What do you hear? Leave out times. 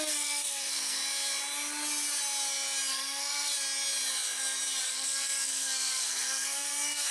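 Rotary tool spinning a thin cut-off wheel and cutting through a brass tube that is turned by hand against the disc. A steady high motor whine with a grinding hiss.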